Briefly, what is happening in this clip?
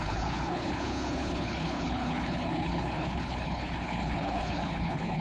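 Farm tractor's diesel engine working hard under load as it pulls a loaded trolley through soft ground, its rear wheels slipping.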